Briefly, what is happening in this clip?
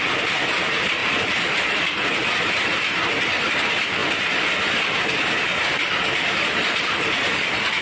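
Power looms running in a weaving shed: a loud, continuous, dense mechanical clatter of rapid beats that never lets up.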